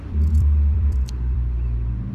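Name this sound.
rumble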